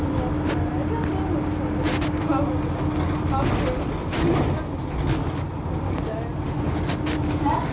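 Mercedes-Benz Citaro C2 hybrid city bus standing at a stop with its diesel engine idling: a steady low hum with a held tone that drops out for a couple of seconds midway. A few sharp clicks sound through it.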